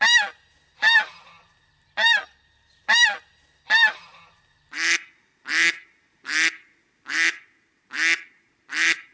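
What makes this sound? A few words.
squeaky toy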